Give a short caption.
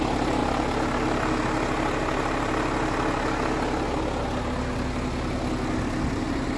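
A Renault Premium 420 truck's six-cylinder diesel engine idling steadily.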